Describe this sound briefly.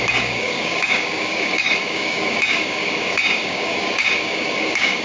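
Rounding hammer striking a hot three-layer san mai steel billet on an anvil, planishing it flat and drawing it out.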